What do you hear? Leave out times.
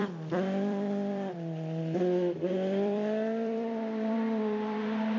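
Historic rally car's engine at full throttle, growing louder as it approaches and passes.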